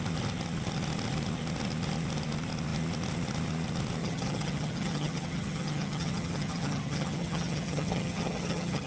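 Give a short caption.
Go-kart engine running under load on a small-engine dyno, holding a fairly steady speed with slight wavering as the dyno's load valve is worked by hand.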